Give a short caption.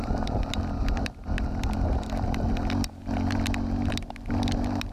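Heavy rain and hail pelting down, a dense, steady hiss broken by many sharp hits.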